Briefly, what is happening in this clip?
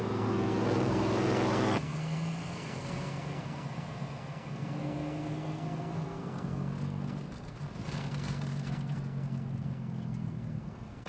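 A vehicle engine accelerating through the gears, heard from inside the cabin.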